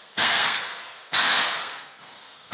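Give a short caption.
Tornado Tiger 52:40 airless paint sprayer pump cycling while the gun sprays epoxy floor paint.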